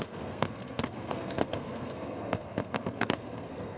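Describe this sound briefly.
Fireworks display.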